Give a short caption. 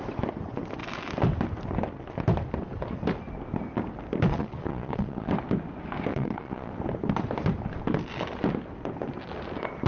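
Fireworks going off in a continuous barrage.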